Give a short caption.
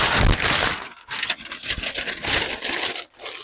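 A large white wrapping sheet rustling and crinkling as it is handled and packed into a cardboard box.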